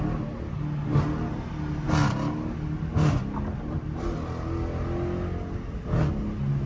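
Dodge Challenger R/T's 5.7 HEMI V8 exhaust heard from inside the cabin as the car speeds up on the freeway, with its low drone shifting pitch a few times. A sharp thump comes about once a second.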